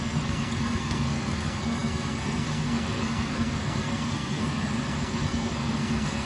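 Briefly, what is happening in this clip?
Steady whir of a kitchen fan motor with the faint sizzle of sauce simmering in a wok.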